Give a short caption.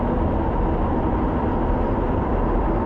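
Electric train of the Tozai and Keishin lines running through a tunnel, heard from the driver's cab: a steady rumble of wheels on rail with a constant motor hum.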